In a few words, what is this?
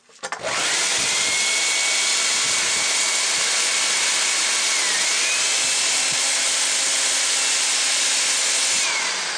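jet engine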